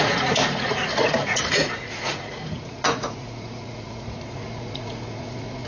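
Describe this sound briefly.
Metal lathe running steadily with a hum during the final pass on a gray cast-iron backing plate.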